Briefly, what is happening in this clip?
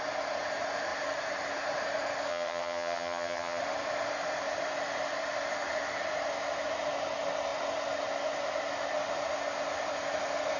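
Stampin' Up! Heat Tool (embossing heat gun) running steadily, blowing hot air to melt clear embossing powder on card stock.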